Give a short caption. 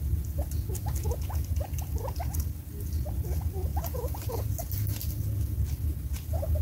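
Natal spurfowl feeding at a seed feeder: scattered small taps and clicks as they peck, over a low steady rumble.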